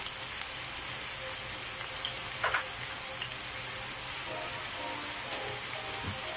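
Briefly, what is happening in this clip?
Diced onion and bell peppers sizzling in a nonstick frying pan.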